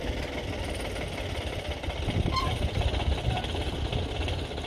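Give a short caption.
Diesel tractor engine running steadily.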